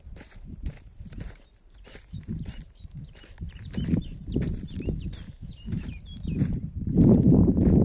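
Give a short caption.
Footsteps on dry, cracked clay ground.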